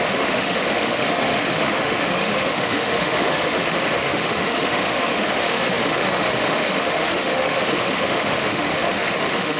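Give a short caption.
Steady rainfall: an even, dense hiss of falling drops that holds the same strength throughout.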